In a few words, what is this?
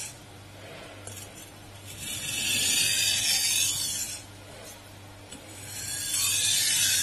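knife sharpening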